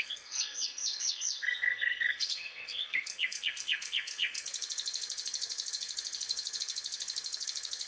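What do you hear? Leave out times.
Lovebirds chirping: shrill, high-pitched chirps in rapid trains and bursts, breaking off now and then.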